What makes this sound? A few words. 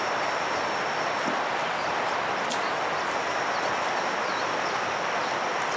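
ambience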